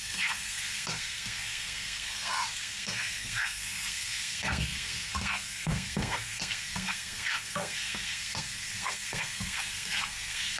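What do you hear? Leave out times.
Minced beef and onion sizzling in a frying pan, stirred with a spatula that scrapes and clicks against the pan at irregular moments over a steady hiss of frying.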